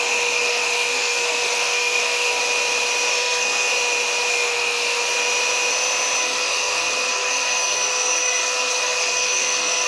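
Chicago Electric handheld belt sander, set upside down, running steadily with an even whine while a small plastic latch part is pressed against the moving sanding belt.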